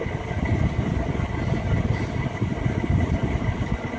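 A low, steady background rumble with a faint high whine running through it.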